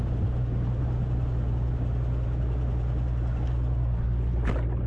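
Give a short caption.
Speedboat's outboard motor running at speed with a steady drone, over the rush of wind and water.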